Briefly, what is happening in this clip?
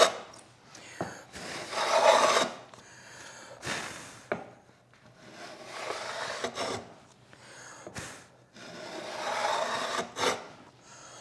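Bench Dog router plane shaving wood from the bottom of a dado.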